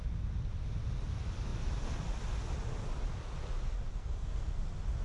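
Ocean surf breaking and washing up the beach, with strong wind buffeting the microphone.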